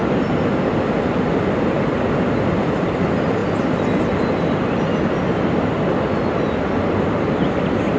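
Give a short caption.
Steady outdoor rushing noise, like wind or flowing water.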